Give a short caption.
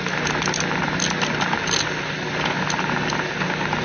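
A steady engine hum, running evenly like an idling motor.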